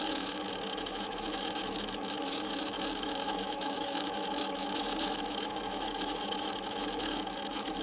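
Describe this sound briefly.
Steady wind and road noise on a camera riding on a moving bicycle.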